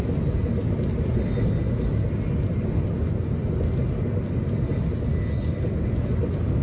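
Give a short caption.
Steady rumble of a 700 series Shinkansen running at speed, heard inside the passenger cabin: wheel, track and running noise, with faint high whistling tones over it.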